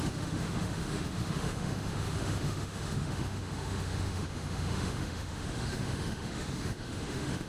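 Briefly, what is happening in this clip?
Motorcycle engine running steadily at road speed, with wind noise on the microphone.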